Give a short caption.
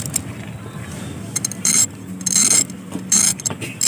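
Spiny gourd (kakrol) skin being scraped against the blade of a boti.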